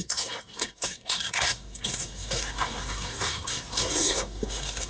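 A metal spoon clinking and scraping against a bowl as a braised sheep's head is pulled apart with gloved fingers: a few sharp clinks in the first two seconds, then a steady crackle of wet handling and eating sounds.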